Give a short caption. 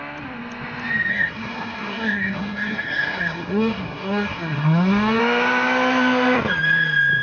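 Ford Fiesta R2 rally car's engine revving hard as it drives through the corners, the revs climbing and dropping several times with short tyre squeals.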